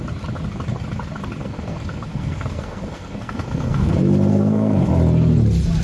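Off-road 4x4's engine running, then revved up about three and a half seconds in, its pitch rising and falling back over a couple of seconds, as the vehicle drives back and forth through deep flood water.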